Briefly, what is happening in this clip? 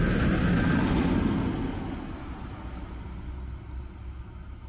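DB Class 642 diesel railcar departing and passing close by.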